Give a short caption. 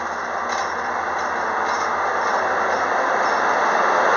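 Metra commuter train of bilevel cars pulling out of the station, with a rising whine and clicking wheels as it gathers speed.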